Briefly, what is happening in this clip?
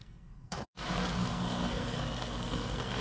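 MIG welding on steel: the arc crackling and sizzling steadily, with a low hum underneath.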